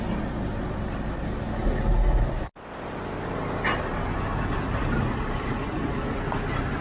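Street traffic ambience: vehicle engines running in a steady background hum with low rumble. The sound drops out abruptly for a moment about two and a half seconds in, at an edit cut.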